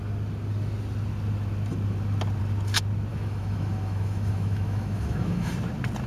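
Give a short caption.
Steady low hum of a running engine.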